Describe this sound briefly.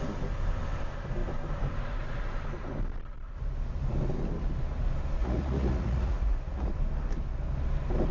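Car cabin noise while driving on a rain-soaked highway: a steady low rumble from engine and tyres with wet-road tyre hiss, and the windshield wipers sweeping.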